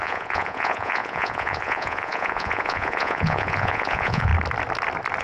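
Crowd of wedding guests applauding steadily, with a couple of low thumps about three and a half seconds in.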